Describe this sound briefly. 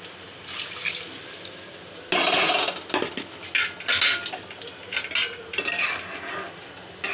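Rice and masala sizzling in a kadai as they are stirred together with a spatula.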